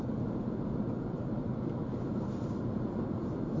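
A car driving along a town road, heard from inside the cabin: a steady low rumble of engine and road noise.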